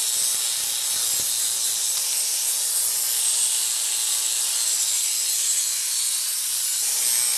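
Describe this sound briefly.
Black+Decker 4½-inch angle grinder with a flap disc grinding peeling paint off a concrete step's edge: a steady, even hiss of abrasive on concrete over the motor's hum.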